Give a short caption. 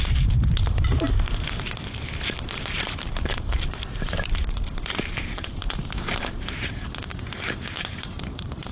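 A knife peeling and slicing an onion on a wooden log: irregular crisp crunching and crackling of the onion skin and flesh.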